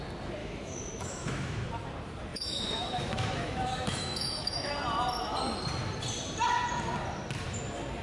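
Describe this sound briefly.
Basketball game on a hardwood court in a large echoing sports hall: the ball bouncing, sneakers squeaking in short high chirps, and players calling out to each other.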